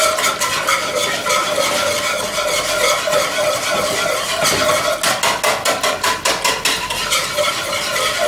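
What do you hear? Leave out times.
Wire whisk beating eggs into milk in a stainless steel saucepan: quick, rhythmic clicking and swishing as the wires strike the sides of the pan, busiest and sharpest in the later part.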